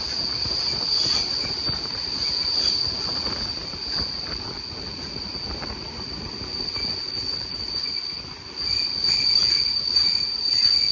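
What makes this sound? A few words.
train wheels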